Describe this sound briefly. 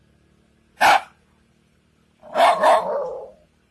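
Shiba Inu barking.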